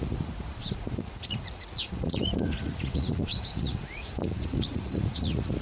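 Japanese wagtail singing a fast run of short, sharp high twittering notes, with wind gusting on the microphone underneath.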